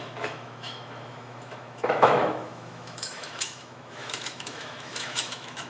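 Metal hand tools clicking and clinking against an aluminium bicycle crank arm as a hex wrench is worked in the crank bolt. There is a louder knock about two seconds in, then a string of light clicks.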